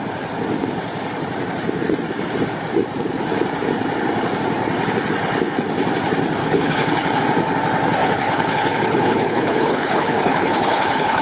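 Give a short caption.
Diesel locomotive hauling a passenger train, its engine running and its wheels clattering on the track as a steady loud rumble.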